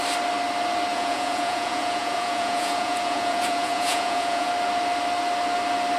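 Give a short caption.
Electric arc welding on a steel frame.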